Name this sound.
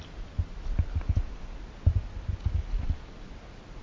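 fish splash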